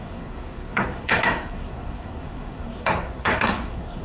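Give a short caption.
Wooden carver's mallet striking a wooden-handled chisel into wood: sharp knocks, about fifteen in irregular groups of one to three.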